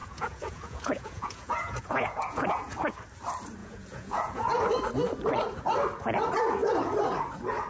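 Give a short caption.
Dogs playing together, barking and yipping.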